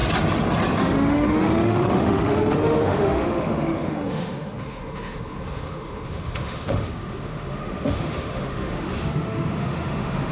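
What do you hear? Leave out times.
Peterbilt 520 garbage truck running at the curb while its McNeilus Autoreach automated arm grabs and lifts a cart.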